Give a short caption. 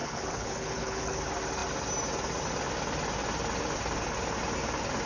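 Tokyo Toei Arakawa Line tram passing at close range over a level crossing.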